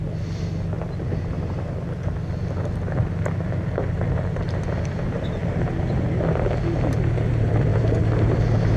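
A vehicle engine running with a steady low hum, with scattered clicks and rattles of gear on the kayak trailer; the hum grows louder over the last few seconds.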